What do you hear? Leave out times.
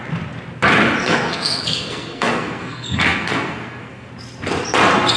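A long squash rally on a glass court.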